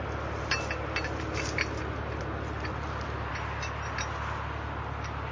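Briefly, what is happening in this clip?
Steady low hum of an idling engine on the crew's work machinery.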